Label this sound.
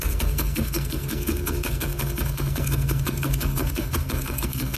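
felting needle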